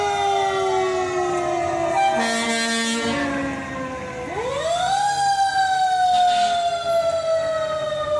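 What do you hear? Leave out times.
Fire engine siren repeatedly winding up quickly and falling away slowly, with about three short air horn blasts from the truck.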